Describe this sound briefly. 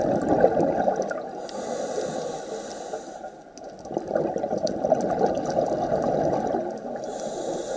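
Scuba diver breathing through a regulator underwater, in a slow cycle.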